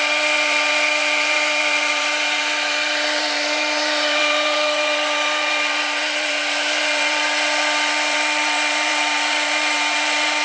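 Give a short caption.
CNC router spindle cutting through 22 mm compact board: a steady high-pitched whine over the noise of the bit chipping through the material.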